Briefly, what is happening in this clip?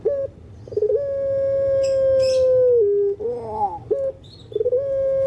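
Puter pelung, a Javanese long-calling barbary dove (Streptopelia risoria), cooing over and over.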